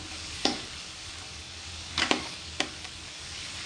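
A baby's open hand slapping a painted wall, about five sharp slaps at an uneven pace, the loudest about a second and two seconds in.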